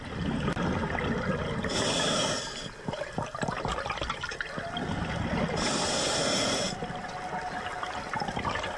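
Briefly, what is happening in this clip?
Scuba diver breathing through an Atomic regulator underwater.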